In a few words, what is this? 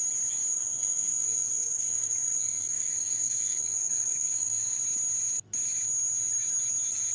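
high tone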